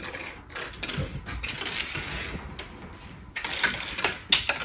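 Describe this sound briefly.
A cat scrabbling and rustling on a floor mat and wooden floor.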